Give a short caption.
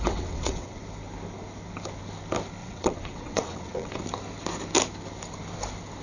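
Hands pressing and rubbing a clear acrylic-mounted rubber stamp down onto card laid over a stack of paper.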